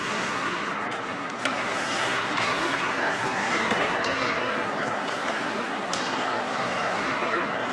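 Ice hockey skate blades scraping and carving across the rink ice in a steady hiss, with a few sharp clacks from the play, three of them standing out.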